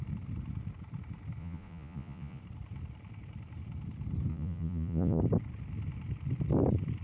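Wind buffeting the microphone in a steady, uneven low rumble, with two short, louder gusts about five and six and a half seconds in.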